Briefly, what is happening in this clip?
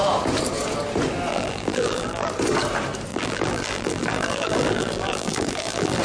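Indistinct voices in the background, with scattered small clinks and knocks throughout.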